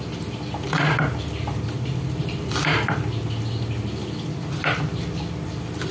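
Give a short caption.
Kitchen knife slicing an onion on a wooden cutting board.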